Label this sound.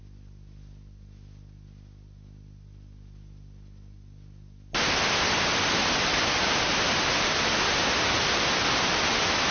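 static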